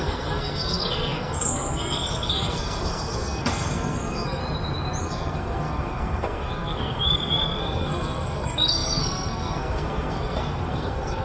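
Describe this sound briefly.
Small birds chirping in short, scattered bursts of high notes over a steady low rumble of outdoor background noise.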